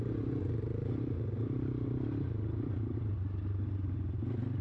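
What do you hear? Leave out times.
Four-stroke pit bike engines running close by as the bikes ride a dirt track, the revs rising and falling with the throttle.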